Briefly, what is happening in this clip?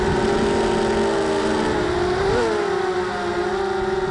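Blackout Mini H quadcopter's electric motors and propellers whining steadily at flight throttle.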